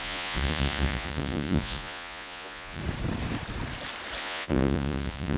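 Wind buffeting the microphone in irregular gusts of low rumble, loudest near the end, over a steady wash of choppy sea.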